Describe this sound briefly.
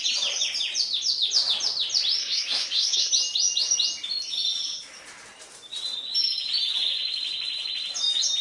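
Domestic canary singing: long phrases of fast trills and rolls, with brief breaks between phrases.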